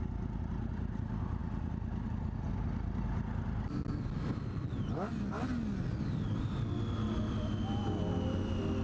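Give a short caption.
Triumph Daytona 675's three-cylinder engine riding through city traffic, with wind noise.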